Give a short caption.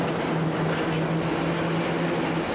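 Heavy diesel lorries and container trucks passing on a multi-lane road: a steady wash of engine and tyre noise.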